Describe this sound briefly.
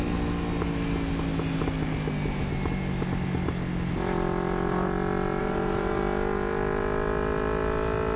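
Carbureted Kawasaki Ninja 250R's parallel-twin engine through a Termignoni exhaust, heard from the rider's seat.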